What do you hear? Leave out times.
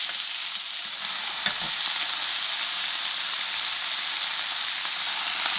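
Mushroom pieces and sausages sizzling in a hot nonstick wok as a wooden spatula stirs them, with small scrapes and taps of the spatula against the pan.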